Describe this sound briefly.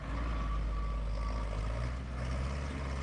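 Tractor engine running, its pitch rising and falling with the throttle.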